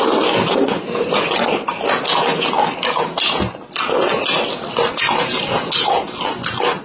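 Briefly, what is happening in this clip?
Close-miked eating sounds of a man chewing boiled chicken and gnawing meat off the bone. Long runs of dense mouth noise are broken by a few short pauses.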